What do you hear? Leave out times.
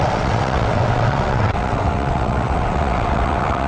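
Steady roar of freeway traffic with wind on the microphone.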